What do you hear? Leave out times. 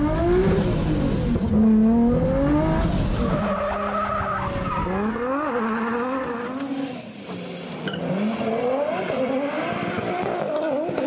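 Toyota Supra drift car's engine revving hard, its pitch climbing and falling over and over with throttle stabs and gear changes.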